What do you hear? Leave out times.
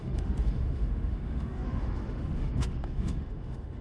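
Car cabin road noise.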